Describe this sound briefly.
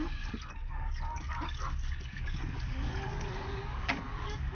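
Water poured from a plastic milk jug splashing into an old metal frying pan as it fills.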